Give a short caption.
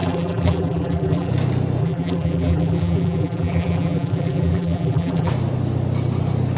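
Room tone of a large hall holding a crowd: a steady low hum with occasional small clicks and knocks from people shifting and moving.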